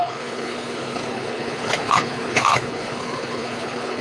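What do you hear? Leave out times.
Cut cotton fabric pieces being handled at a sewing table.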